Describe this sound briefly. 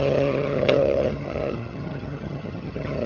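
Four-stroke single-cylinder dirt bike engine ridden slowly along a rough trail, blipped up in short bursts of throttle about half a dozen times between stretches of steady low running.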